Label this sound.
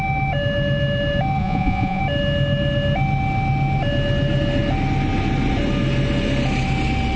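crossing alarm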